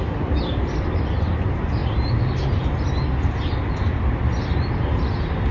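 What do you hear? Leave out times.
Small birds chirping over and over in short high notes, over a steady low rumble.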